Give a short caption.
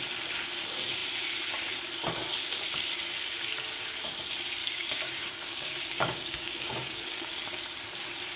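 Steaks searing in butter in a stainless-steel skillet over a high flame: a steady sizzle, with a few sharp clicks as the basting spoon knocks against the pan.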